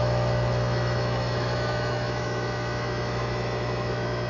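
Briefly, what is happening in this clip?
Nespresso capsule machine's vibratory pump buzzing steadily, running without moving any water because of an air lock in the pump.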